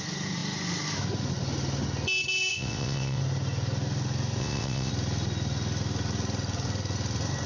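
Motorcycle engine running steadily while riding, with one short horn honk about two seconds in.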